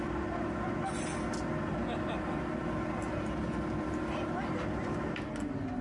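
Steady rush of air and low hum from a Bernoulli blower exhibit's air jets, with the hum dropping lower just before the end. A brief high rattle comes a little over half a second in.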